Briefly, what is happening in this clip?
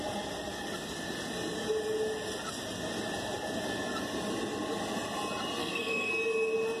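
Intermodal freight train, its flatcars loaded with semi-trailers, rolling past close by: a steady rumble and rush of steel wheels on rail.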